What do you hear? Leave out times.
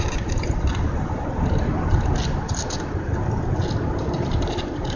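Steady road and engine noise of a car driving along a road, heard from inside the cabin: a constant low rumble with no clear change in speed.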